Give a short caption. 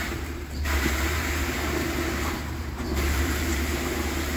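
Concrete pump running, pushing concrete through its hose into the wall forms.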